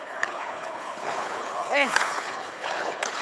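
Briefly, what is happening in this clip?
Ice hockey play heard rinkside: skate blades scraping and carving on the ice, with sharp clacks and knocks of sticks and puck and thuds against the boards.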